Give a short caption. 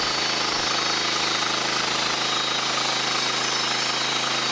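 Woodland Mills HM126 portable bandsaw sawmill running, its gas engine driving the band blade as it saws along a log.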